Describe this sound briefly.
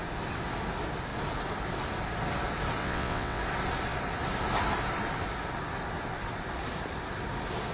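Engine and road noise inside a Nissan Pathfinder's cabin at a steady highway speed.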